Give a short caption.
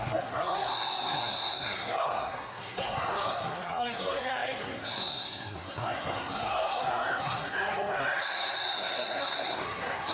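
Volleyball match in an echoing gym: many voices talking and calling out, the ball being struck now and then, and sneakers squeaking sharply on the hardwood court again and again.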